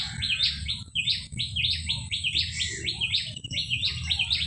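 Small birds chirping in a rapid, unbroken series, about four or five chirps a second, over a low rumble.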